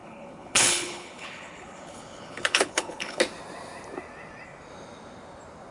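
FX Bobcat .30 calibre PCP air rifle firing once, a sudden loud report about a second in that dies away quickly. About two seconds later comes a quick run of sharp mechanical clicks, then a single click.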